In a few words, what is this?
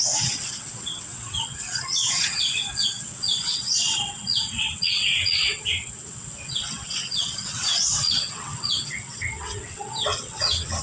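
bird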